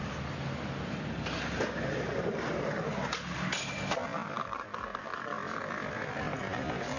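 Skateboard wheels rolling on concrete, sharp board clacks, then a short metallic grind of the trucks down a steel handrail about three and a half seconds in, followed by rolling away.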